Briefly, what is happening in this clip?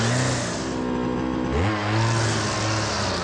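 String trimmer motor running at high speed while cutting long grass.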